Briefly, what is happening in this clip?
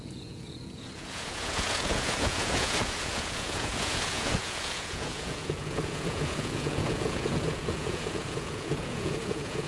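Heavy rain pouring, with thunder rumbling.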